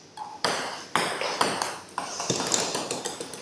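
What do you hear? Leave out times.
Table tennis ball clicking as it bounces on the table and is struck by a paddle.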